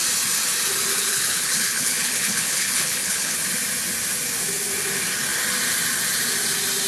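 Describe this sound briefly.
Laser tube-cutting machine's cutting head hissing steadily as the beam and assist gas blow through a polished steel round tube turning in the rotary chuck, with a low hum that comes and goes. The hiss breaks off briefly a few times.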